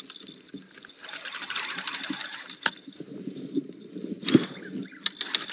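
Spinning fishing reel being cranked against a hooked fish, with rapid mechanical clicking and rattling and the rustle of hands and clothing close to the microphone, and one sharp knock about halfway through. Insects chirp steadily in the background.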